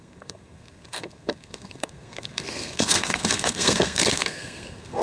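Close rustling and crinkling with scattered clicks, building to a loud dense patch in the middle for about two seconds.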